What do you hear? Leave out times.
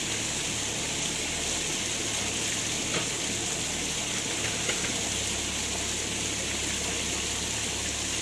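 Steady rushing, watery noise with a low hum underneath.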